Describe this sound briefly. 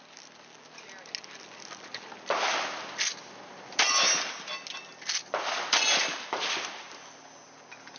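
Cowboy action shooting string of fire.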